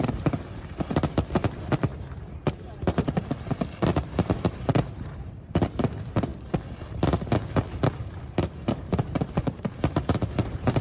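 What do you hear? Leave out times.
Fireworks display.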